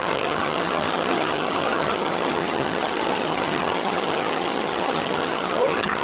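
Shallow, rocky mountain stream flowing over stones: a steady, even rush of water.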